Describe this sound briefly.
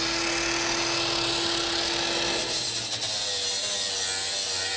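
Cordless angle grinder running at speed.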